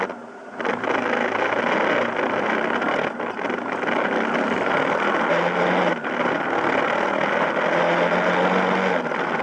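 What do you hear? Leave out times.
Yamaha Fazer YS250 motorcycle's single-cylinder engine running under way, mixed with wind and road noise on a handlebar-mounted camera.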